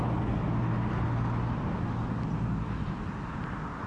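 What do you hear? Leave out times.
Cars passing one after another on the road alongside.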